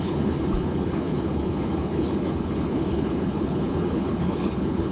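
Steady low rumble inside a car's cabin with the car running, with light rustling of cold-weather clothing and a beanie being pulled on.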